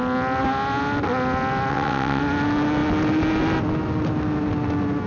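Kawasaki Ninja ZX-6R's inline-four engine running under way, its note climbing steadily for about three and a half seconds and then easing off slightly. A rushing hiss above it fades about three and a half seconds in.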